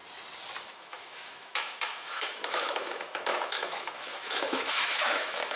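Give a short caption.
Metal hand tools clinking and scraping in irregular bursts as a wrench and socket turn bolts a further 90 degrees after torquing.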